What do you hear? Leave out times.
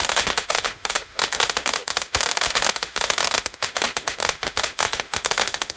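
A ground fountain firework hissing as it sprays sparks.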